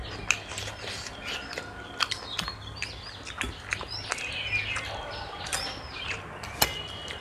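Small birds chirping on and off in the background, with scattered soft clicks from eating by hand at plates and bowls.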